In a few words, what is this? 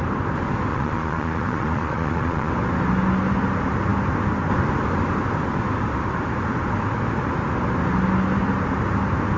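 ambient noise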